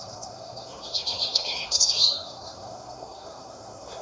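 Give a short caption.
Birdsong from a bird video playing on a tablet.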